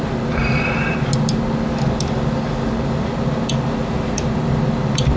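Computer mouse buttons clicking: about seven faint, scattered clicks over a low steady hum.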